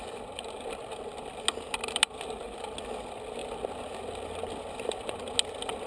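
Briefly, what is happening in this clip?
Mountain bikes on a gravel track: a steady crunch of tyres and shoes on gravel, with the bikes' rattles, clicks and scrapes.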